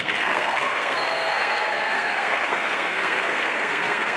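A large audience of students applauding steadily in an auditorium.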